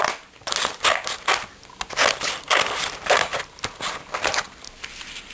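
Scissors cutting a sheet of paper into random shapes: a run of crisp snips, about two a second, that stops near the end.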